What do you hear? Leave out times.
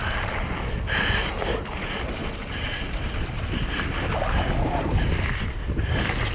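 Wind buffeting the camera microphone during a fast mountain bike descent, a steady low rumble with the bike's tyres and frame rattling over dirt in scattered clicks.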